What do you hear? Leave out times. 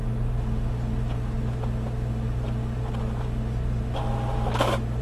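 HP OfficeJet Pro inkjet printer running a printhead cleaning cycle to clear clogged colour nozzles: a steady low hum.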